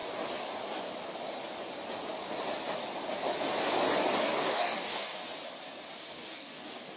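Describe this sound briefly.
Ocean surf breaking on a sandy beach.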